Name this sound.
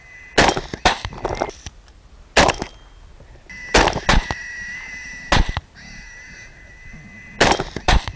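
rifle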